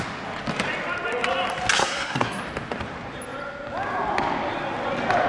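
Ball hockey play on a hardwood gym floor: many sharp clacks and knocks of sticks and the plastic ball, with players' calls and short squeaks in between.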